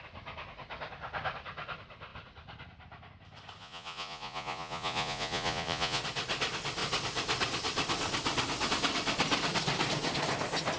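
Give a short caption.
NSW 59 class 2-8-2 steam locomotive 5910 working a long passenger train, its exhaust and rolling carriages fading as it draws away.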